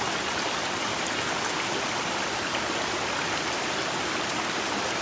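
Small forest stream running steadily over rocks, an even rushing of water.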